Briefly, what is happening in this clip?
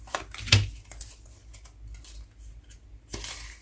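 Lenormand oracle cards being drawn from a deck and laid down one at a time on a cloth.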